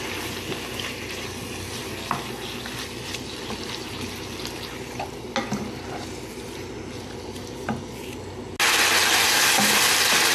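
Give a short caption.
Chicken strips frying in a nonstick pan and stirred with a wooden spoon, their juices sizzling off as they cook dry.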